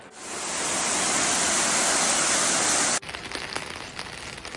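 Floodwater of a swollen creek rushing in a loud, steady wash. About three seconds in it cuts off abruptly and gives way to a quieter hiss with light ticks.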